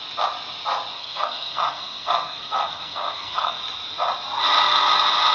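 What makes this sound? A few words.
model locomotive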